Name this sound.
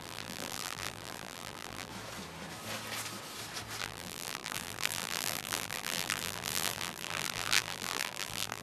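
rag wiping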